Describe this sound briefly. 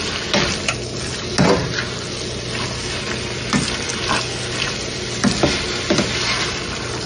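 Thin-sliced beef and onions frying in a stainless steel skillet, sizzling steadily as they are stirred with a spoon. Sharp knocks of the spoon against the pan come at irregular moments, a dozen or so.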